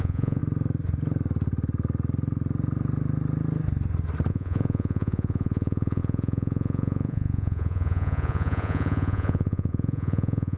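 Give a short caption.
Motorcycle engine running steadily while the bike is ridden over a rough dirt track, with rattling and wind rush on the microphone coming and going over it.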